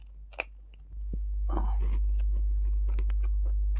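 Wet, open-mouthed chewing of a hand-fed mouthful of meat and rice, with many short smacks and clicks of lips and teeth. A low steady hum comes in about a second in and holds.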